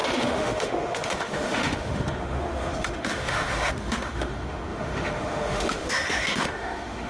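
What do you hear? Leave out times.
Skateboard wheels rolling on concrete, broken by many sharp clacks and knocks of the board hitting the ground.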